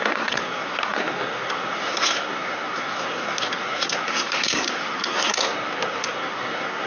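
Irregular light clicks and rattles of the hard plastic parts of a Robots in Disguise Optimus Prime toy as it is handled and its pieces moved, over a steady hiss.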